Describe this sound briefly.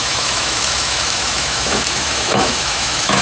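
Tilapia fillets and chopped peppers sizzling in a frying pan, a steady hiss. Scattered sharp clicks and knocks break in.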